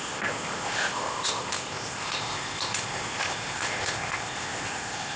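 Light, irregular clicks, eight or nine over about four seconds, over a faint steady high hum.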